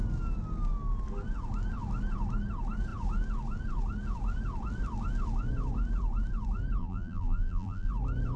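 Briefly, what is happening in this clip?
Emergency-vehicle siren on a paramedic response car running on blue lights. It alternates between modes: a slow wail.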